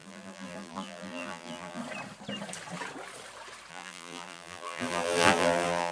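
Water being poured and splashing, swelling into a loud rush of water about four and a half seconds in. A few short high chirps sound earlier.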